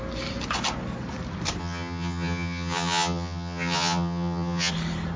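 Dirt-jump bike's front wheel spinning freely on its Novatec 20 mm hub: a steady low whir with a few light ticks scattered through it.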